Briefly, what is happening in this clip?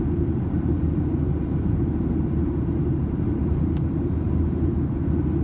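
Boeing 737-800 cabin noise in cruise: the steady low rumble of its CFM56-7B engines and the airflow past the fuselage.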